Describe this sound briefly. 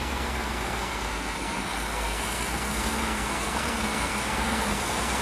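Heavy diesel engine of an earthmoving machine running steadily under working load, its pitch rising and falling gently.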